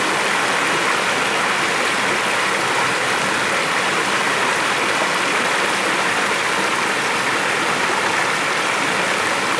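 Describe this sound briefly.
Shallow stream rushing over rocks.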